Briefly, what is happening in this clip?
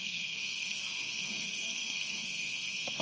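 Steady, unbroken chorus of insects in the woods.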